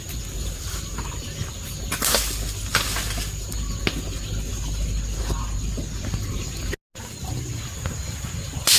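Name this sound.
chicken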